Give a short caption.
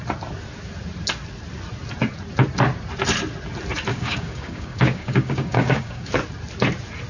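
Scattered light clicks and taps of a Kinder Surprise's yellow plastic toy capsule and a small plastic toy figure being handled and set down on the table.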